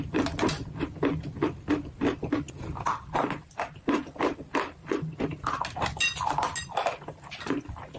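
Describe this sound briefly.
Dry clay being bitten and chewed close to the microphone.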